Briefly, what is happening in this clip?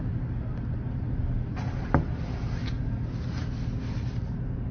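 Rain and traffic on a wet city street: a steady low hum with a hiss that comes and goes. Several sharp knocks break through.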